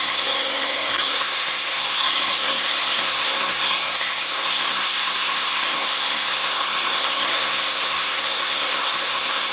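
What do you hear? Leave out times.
Corded electric chainsaw (Dnipro-M DSE-24DS, 40 cm bar) on a homemade rail sawmill ripping a walnut log lengthwise into boards: a steady high motor whine.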